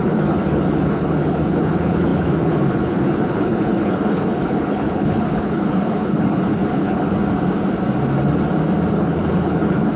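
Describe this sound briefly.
Nissan Fuga 350GT's 3.5-litre V6 and its aftermarket quad-outlet exhaust, with tyre and road noise, heard from inside the cabin while driving. The low engine hum shifts in pitch a few times as the car changes speed.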